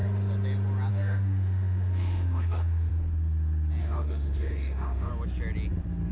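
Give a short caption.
A car's engine running on the road in an open cockpit.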